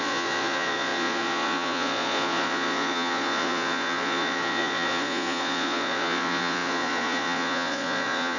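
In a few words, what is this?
vacuum cleaner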